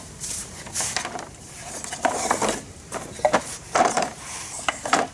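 Wooden beehive frames knocking and scraping against each other as they are handled, a run of irregular light clacks.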